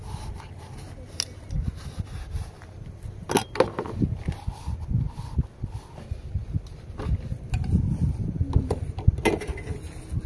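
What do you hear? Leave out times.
Scattered clinks and knocks of metal pots and dishes being handled and washed in a plastic basin.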